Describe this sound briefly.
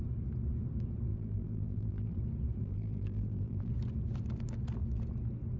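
A steady low rumble throughout.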